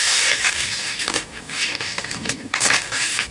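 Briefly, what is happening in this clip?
Sheet of craft paper being handled and worked: soft, irregular rustling with several sharp clicks or snips scattered through.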